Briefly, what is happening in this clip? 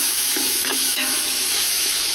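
Onion, tomato and mint masala for chicken biryani sizzling steadily in hot oil as it is stirred, with a few knocks and scrapes of the utensil against the pan.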